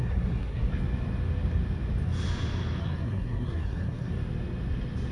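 R160 subway train rumbling away down the tunnel after departing the station, a steady low rumble. A brief hiss comes about two seconds in.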